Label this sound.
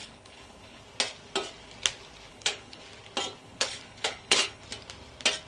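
spoon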